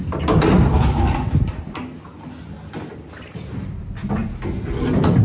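Hinged metal lift landing door pulled open by its knob and swinging shut again, with metallic clunks and latch clicks; the loudest clatter comes about half a second in and another near the end.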